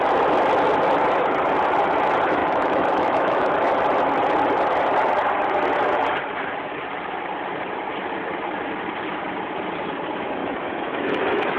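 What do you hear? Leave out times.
Automatic car wash heard from inside the car: spinning wash brushes and water sweeping over the windscreen and body in a steady, loud rush.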